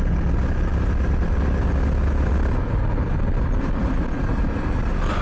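Yamaha R15 single-cylinder sport bike being ridden steadily along a road, its engine running under a loud, even rush of wind on the microphone.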